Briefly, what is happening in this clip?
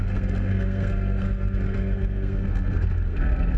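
Caterham Seven race car's four-cylinder engine heard from the open cockpit under hard racing, revs held high.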